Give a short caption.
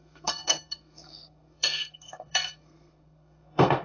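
A metal fork and bowl clinking in a few quick taps.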